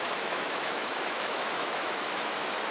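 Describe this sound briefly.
Steady rain falling, an even hiss of rain with many small, sharp ticks of single drops landing close by.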